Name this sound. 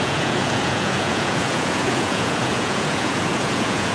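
creek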